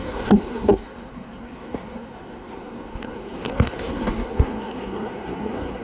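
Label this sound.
honeybees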